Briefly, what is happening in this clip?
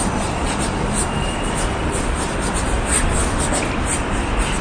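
City street ambience: a steady low rumble of traffic.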